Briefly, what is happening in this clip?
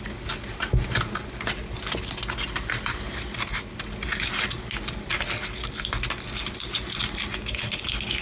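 Fine grey sandpaper rubbing along a thin wooden moulding strip, smoothing down wood fibres raised after soaking and drying.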